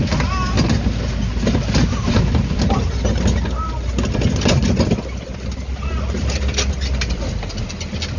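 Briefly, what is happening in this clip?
Tourist train running along a stony farm track: a steady low engine rumble with frequent rattles and knocks as the cars jolt.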